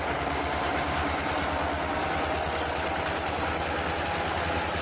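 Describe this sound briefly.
Diesel locomotives hauling a loaded sugar beet train pass close by, with a loud, steady engine throb.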